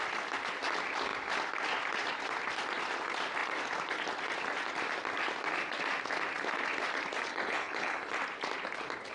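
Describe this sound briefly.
Audience applause.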